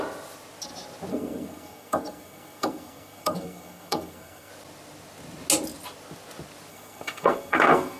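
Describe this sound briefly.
Hand tool and small parts clicking and knocking against the metal laser head and gantry of a laser cutter as parts are fitted.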